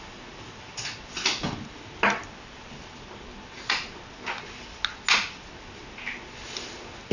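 Curta mechanical calculator being shifted: its knurled carriage is lifted and turned to the next digit position, giving a handful of scattered sharp mechanical clicks, the loudest about five seconds in.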